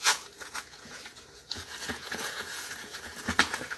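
Crisp crunching and crackling of a hard, baked cornstarch brick, with two sharp loud crunches, one right at the start and one about three and a half seconds in, and smaller crackles between.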